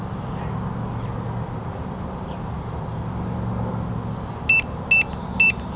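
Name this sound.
RF meter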